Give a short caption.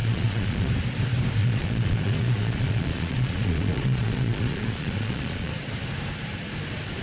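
Interior running noise of a K-set electric train carriage under way: a steady rumble of wheels on rail with a low motor hum.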